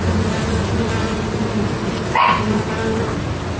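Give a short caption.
A honeybee swarm clustered on a comb frame, buzzing with a steady low hum.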